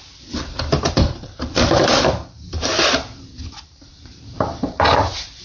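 Glass-fibre hatch of an RC tunnel boat being lifted off the hull and set down on the wooden bench: a run of clicks, knocks and scrapes in several clusters, loudest about one and a half seconds in.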